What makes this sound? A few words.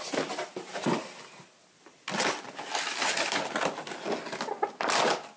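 plastic packaging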